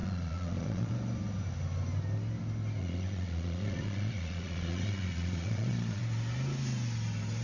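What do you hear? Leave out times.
Off-road competition 4WD engine running at a steady low idle.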